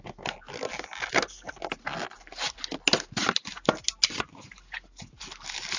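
Cardboard trading-card hobby box being torn open and its flaps pulled back, then the wrapped card packs crinkling and rustling as they are lifted out: a run of irregular tearing, scraping and crinkling noises.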